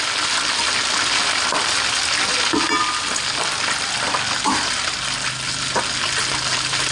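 Whole red tilapia deep-frying in a pot of hot oil, already golden and nearly done: a steady sizzle with a few sharp pops of spattering oil, the loudest about two and a half seconds in.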